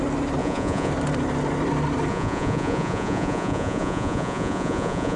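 Heavy engine idling steadily, a low even drone with a slight regular pulse.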